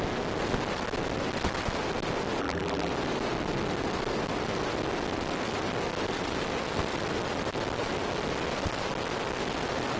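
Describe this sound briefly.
Steady, even rushing hiss picked up by an RC plane's onboard FPV camera in flight, with no clear motor tone showing through.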